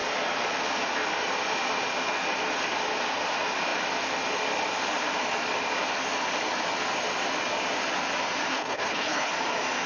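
Mori Seiki MV-65B/50 vertical CNC machining center running: a steady whirring hiss with a faint high whine over it.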